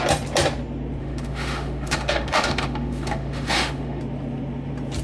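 Metal nonstick pans clattering on an electric coil stovetop: a flat griddle pan is handled and set down on a burner, giving a string of knocks and scrapes over about the first four seconds.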